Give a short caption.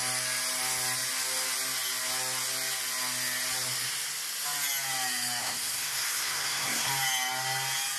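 Angle grinder with a wire cup brush running continuously against a rusty steel van sill, scraping off rust and old underseal.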